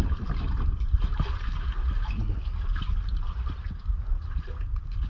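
Water sloshing and trickling close by, with many small irregular splashes over a steady low rumble.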